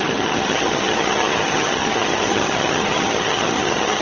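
Steady rushing cockpit noise of an A-10 Thunderbolt II in flight: airflow and its twin turbofan engines, with a thin steady whine above the hiss.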